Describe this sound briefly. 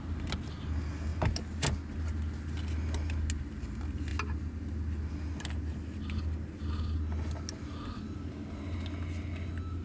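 Scattered clicks and light knocks of hoses and plastic wiring loom being handled and pushed into place in a pickup's engine bay.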